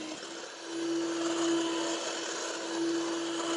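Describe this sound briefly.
Handheld electric mixer whipping egg whites to stiff peaks in a stainless steel bowl.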